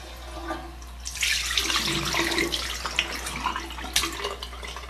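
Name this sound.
water tap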